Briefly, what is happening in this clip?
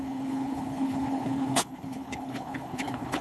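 Pneumatic impact wrench rattling in several short bursts as it runs the nuts onto a thresher wheel hub.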